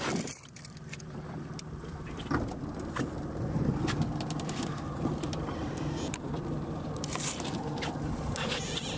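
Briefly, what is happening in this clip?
A boat's engine running steadily, with scattered sharp clicks and knocks over it.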